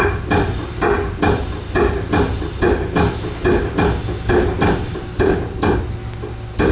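Hydrostatic test pump stroking in a steady rhythm, a sharp clack about twice a second, as it builds water pressure in the test cylinder toward 1,000 psi.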